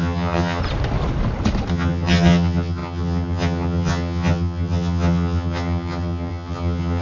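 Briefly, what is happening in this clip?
Wind rumbling on the microphone aboard a small fishing boat at sea.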